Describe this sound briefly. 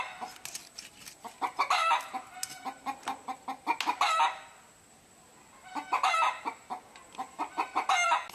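Chickens clucking.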